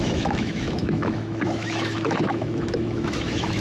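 Small waves slapping against the hull of a jet ski drifting at sea, with scattered light knocks and clicks. A low steady hum comes in about a second in and stops a little after three seconds.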